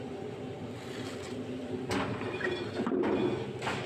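A steady low mechanical hum, with handling noises from about two seconds in: a cardboard box and a plastic spice jar being moved on a stone countertop. The loudest is a knock about three seconds in.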